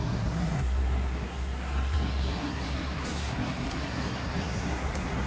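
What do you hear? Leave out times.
Steady noise of road traffic passing close by.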